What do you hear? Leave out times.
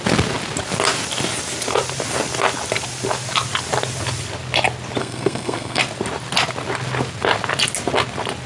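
Close-miked eating of fried chicken.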